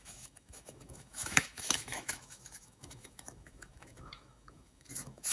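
Pokémon trading cards handled in the hands: faint sliding and rustling of card against card, with a few short sharp snaps, the loudest near the end.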